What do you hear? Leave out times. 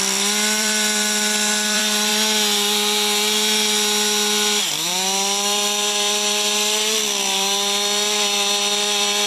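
Two-stroke chainsaw running at high revs as it cuts into a block of wood. Its pitch sags again and again as the chain bites into the wood and climbs back as the chain frees.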